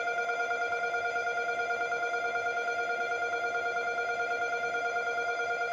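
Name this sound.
departure bell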